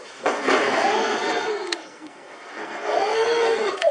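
A plastic toy sled sliding over carpet with a rough, steady hiss for about a second and a half, with a brief click near its end, then a baby's drawn-out vocalizing cry near the end.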